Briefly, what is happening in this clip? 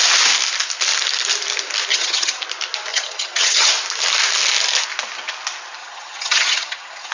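Plastic packet of Teumsae Ramyeon instant stir-fry noodles crinkling while the dry noodle block inside is cracked and broken in half, a dense crackle of small snaps that comes in two loud spells.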